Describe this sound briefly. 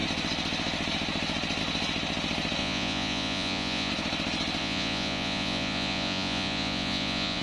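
Stationary diesel engine running steadily, driving a circular sawmill blade that spins freely without cutting.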